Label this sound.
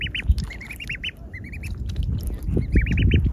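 duckling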